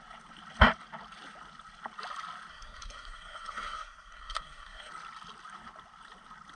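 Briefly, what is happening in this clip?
Water sloshing against a small outrigger boat's hull over a steady hum.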